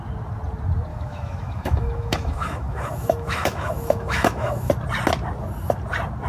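Floor bicycle pump being worked by hand to pressurise a homemade air-gun tank towards about 70 PSI. About two seconds in, a run of sharp clicks and short squeaks begins, several a second.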